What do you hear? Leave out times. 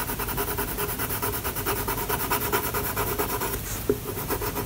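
White coloured pencil scratching faintly over toothy mixed media paper in very small circles, broken by a few brief pauses as the pencil lifts.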